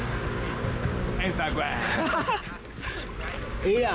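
A group of young men's voices shouting and whooping, loudest about halfway through and again at the very end, over a steady low hum.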